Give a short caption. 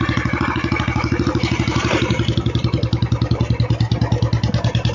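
Motorcycle engine running steadily under way, a fast, even putter.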